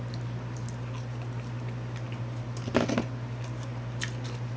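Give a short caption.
Close-miked eating: a person chewing and crunching cheese fries dipped in ranch.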